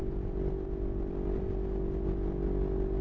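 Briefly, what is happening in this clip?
CFMoto 400NK motorcycle's parallel-twin engine under way at speed.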